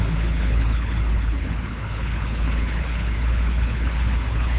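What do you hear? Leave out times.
Outdoor background noise: a steady low rumble that swells and eases, with an even hiss above it.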